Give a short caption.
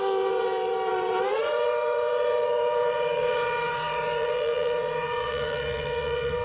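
ACA Hurricane MKII rotating horn siren sounding its attack signal, very loud.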